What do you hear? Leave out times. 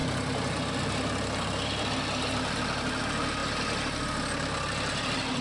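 John Deere tractor's diesel engine running steadily under load while driving a Greensystem rotavator, its tines churning through dry soil.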